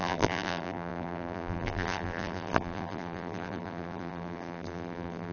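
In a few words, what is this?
camera housing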